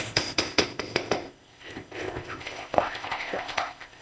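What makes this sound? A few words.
hammer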